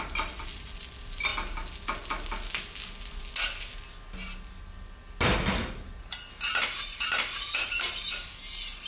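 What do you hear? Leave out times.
Food sizzling on a teppanyaki griddle.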